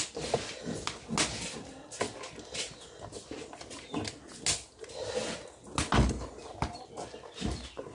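A wooden spoon stirring thick green-corn porridge (angu) in a large aluminium pot, giving irregular knocks and soft thuds, a few of them sharp.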